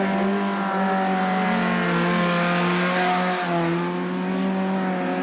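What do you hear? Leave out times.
Rally car engines driven hard on a dirt track, revving up and down repeatedly as the cars accelerate and lift through the corners, one car after another.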